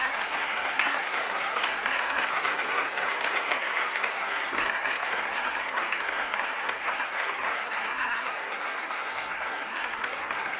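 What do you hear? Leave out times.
Audience applauding.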